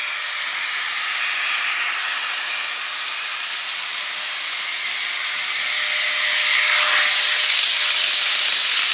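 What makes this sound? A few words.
model train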